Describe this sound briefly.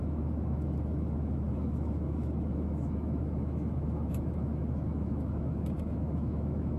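Steady cabin noise of a Boeing 737-700 in cruise: a constant low roar of airflow and its CFM56-7B engines, unchanging throughout.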